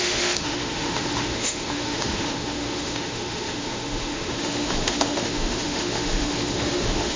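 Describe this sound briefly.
Diced peppers and onion sizzling in a small saucepan, with a few light clicks.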